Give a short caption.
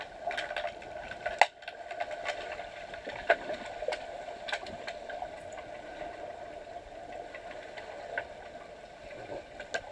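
Underwater hockey play heard underwater.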